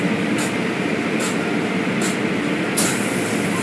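Automatic car wash running: cloth strips and spinning brushes scrubbing a pickup truck amid water spray, a steady churning wash noise with a short swishing hiss repeating about every second.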